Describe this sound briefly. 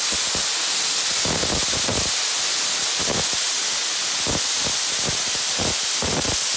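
Ivatt Class 2MT 2-6-0 steam locomotive's safety valves blowing off: a loud, steady hiss of escaping steam, the sign of the boiler at full working pressure. Irregular low rumbles run underneath.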